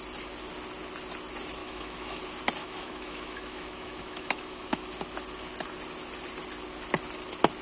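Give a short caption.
A steady high-pitched insect drone, with scattered sharp ticks and taps close by at irregular intervals.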